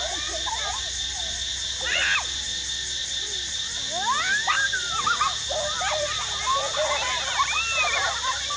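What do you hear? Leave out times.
Children's shouts and squeals coming and going, over a steady high insect drone.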